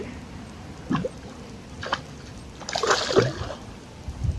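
Common bream splashing at the water's surface as it is played on the line: a few brief splashes, the loudest cluster about three seconds in.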